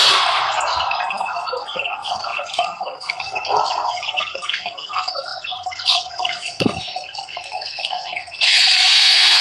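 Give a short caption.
Cordless drill running in bursts as it bores into a wooden board, with a steady high motor whine.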